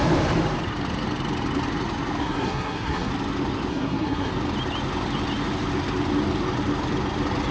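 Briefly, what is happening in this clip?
DE class diesel-electric shunting locomotive DE 1429.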